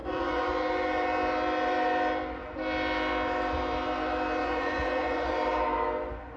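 BNSF diesel locomotive's multi-chime air horn sounding two long blasts, the second one longer, with a short gap between them.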